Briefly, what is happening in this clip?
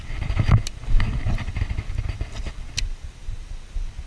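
Rustling and scraping of a person shifting over dry leaves and loose river stones.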